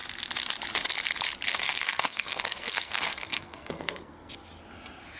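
Foil Yu-Gi-Oh booster pack wrapper crinkling in the fingers as it is opened, a dense run of fine crackles that dies down to quieter handling about three and a half seconds in.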